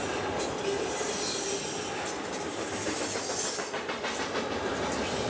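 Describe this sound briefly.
Double-stack intermodal container cars of a freight train passing at speed: steel wheels running steadily on the rails, with a few brief high-pitched squeals.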